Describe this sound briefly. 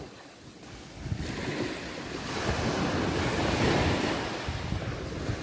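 Small sea waves breaking and washing up a sandy beach.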